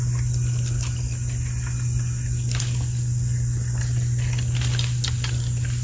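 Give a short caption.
Insects, likely crickets, chirring steadily at a high pitch over a steady low hum. A few sharp clicks come through.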